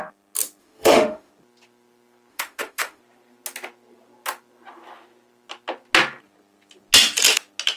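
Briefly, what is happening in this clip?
Small magnetic balls clicking as they snap together, one or two sharp clicks at a time at an irregular pace.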